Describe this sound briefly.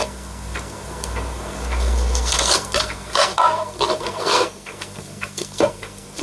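Scattered clicks, knocks and rubbing from hands handling things on a workbench.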